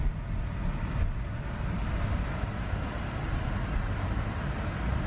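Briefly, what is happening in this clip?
Cabin sound of a Nissan Z sports car's V6 engine pulling hard under acceleration, mixed with road noise, fairly loud and steady. It is driven hard enough to bring in the traction control.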